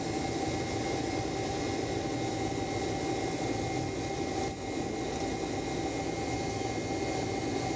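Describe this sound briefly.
Cabin noise inside a Boeing 767-300 climbing out after take-off: the jet engines and rushing air make a steady, even drone with a few faint steady whining tones on top.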